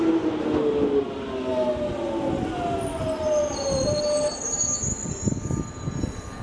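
London Underground Jubilee line 1996 Stock train slowing into a platform: its traction motors whine in several tones that fall steadily in pitch as it decelerates. From about three seconds in, high squeals join over a rough rumble and knocks from the wheels.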